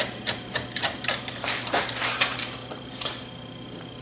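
Screwdriver backing a screw out inside a Panasonic SV-3500 DAT deck: a run of small, quick, irregular clicks that die away about three seconds in.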